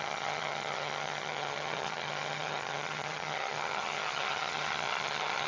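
Handheld hair dryer running on the hot setting with the fan on low: a steady rush of air with a low hum.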